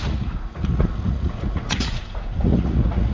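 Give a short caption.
Pneumatic nailer firing nails through OSB subfloor panels into timber floor joists.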